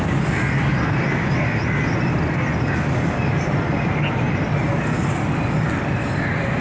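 Steady outdoor background noise with a low hum, with a few faint, distant bird calls.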